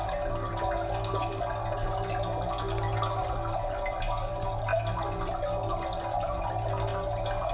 Al Quoz - Dubai - United Arab Emirates - Fountain in the Court Yard (contact Microphone)
Small fountain in the middle of the complex known as the "Court Yard". Recorded using a Zoom H4 and Cold Gold contact microphone. "Tracing The Chora" was a sound walk around the industrial zone of mid-Dubai.